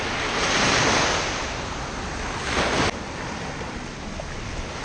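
Small Baltic Sea waves washing up on a sandy beach, with wind on the microphone. The wash swells to a peak about a second in, then breaks off suddenly about three seconds in and gives way to a quieter, steadier surf.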